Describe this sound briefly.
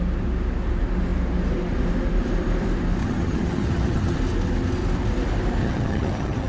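Heavy six-axle diesel locomotive of the Soviet-built 'Ludmilla' type passing close by with a freight train of flat wagons.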